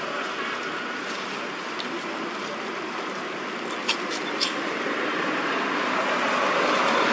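Steady outdoor background noise, with three short dry crackles about three and a half seconds in as a baby macaque scrambles over dry leaf litter.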